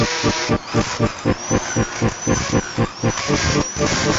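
Electric hand drill boring an anchor hole into a concrete wall, running with an even pulse several times a second.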